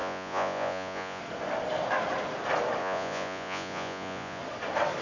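Bowling alley din: balls rumbling down the wooden lanes and pins clattering, with several sharp crashes of pins, the loudest near the end.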